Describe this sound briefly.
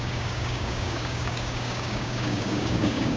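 Thunderstorm.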